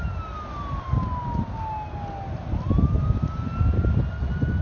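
Fire engine siren on a slow wail: the pitch falls for nearly three seconds, climbs back up, and starts to fall again near the end, over a low, uneven rumble.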